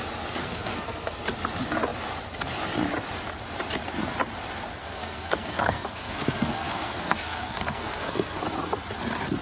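Shovel scraping and knocking in a metal concrete chute as wet concrete slides and slops down it, over the steady running of a ready-mix concrete mixer truck.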